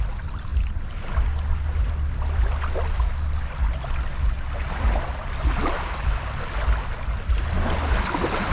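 Small waves lapping and washing in shallow water as the tide floods in, with gusty wind rumbling on the microphone.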